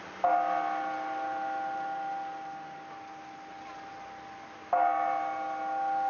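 A tower bell struck twice, about four and a half seconds apart, each stroke ringing on with a chord of steady tones that fades slowly. The strokes are slow and evenly spaced, like a clock bell striking the hour.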